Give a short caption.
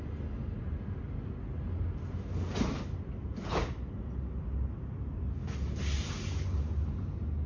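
A karate gi snapping and swishing with each sharp technique, with bare feet thudding and sliding on a foam mat, as short separate strokes over a steady low hum.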